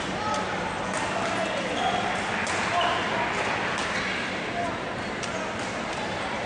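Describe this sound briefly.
Badminton rackets striking a shuttlecock: sharp cracks scattered through the rallies.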